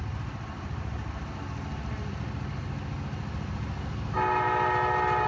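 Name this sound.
diesel locomotive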